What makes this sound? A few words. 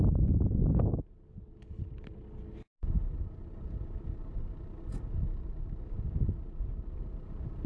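car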